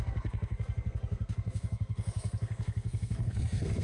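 Farm bike engine running at low, steady revs, its exhaust beating evenly at about a dozen pulses a second, a little louder near the end.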